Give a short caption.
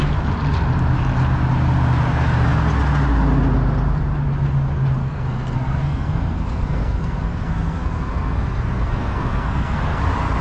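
Downtown street traffic: cars passing and idling.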